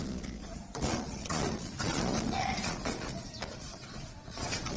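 A wooden stick held crosswise in a golden retriever's mouth knocking several times against the metal posts of a gate, separate knocks spaced about half a second to a second apart.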